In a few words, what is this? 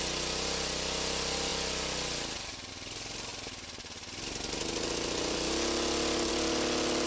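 lawn mower engine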